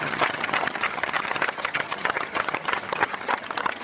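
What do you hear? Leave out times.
Large crowd applauding at length, dense continuous clapping with no break.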